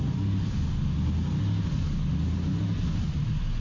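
The 5.3-litre LS V8 in a 1957 Chevy Bel Air idling through its new mufflers, a steady low exhaust note.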